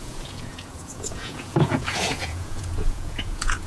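Light rustling and small clicks as a fabric sunshade and its plastic clip are worked into the roof trim, inside a car cabin. A sharper click comes about one and a half seconds in and another near the end.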